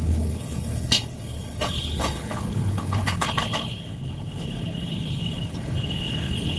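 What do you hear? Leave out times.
Gas brazing torch flame running with a steady low rush as a diamond segment is brazed onto the rim of a steel core drill bit.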